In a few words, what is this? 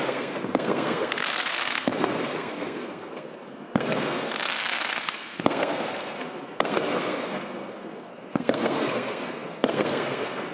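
fireworks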